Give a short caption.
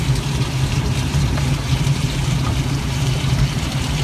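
Steady road and rain noise heard from inside a small vehicle's enclosed cab as it travels a wet road, over a constant low hum from its drive.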